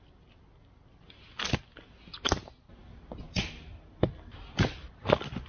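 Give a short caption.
Dry sticks cracking and snapping.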